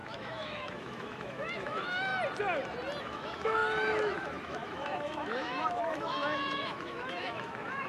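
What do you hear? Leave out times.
Several overlapping voices shouting and calling out indistinctly, many of them high children's voices, during youth rugby play.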